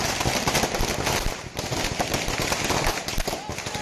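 A string of firecrackers going off in a rapid, uneven crackle of sharp bangs, with crowd voices mixed in.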